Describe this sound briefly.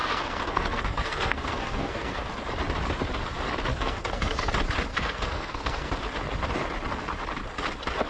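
Mountain bike descending a snowy, rocky trail: a continuous rattle and clatter of the bike over rough ground, with many sharp knocks and tyre noise through the snow.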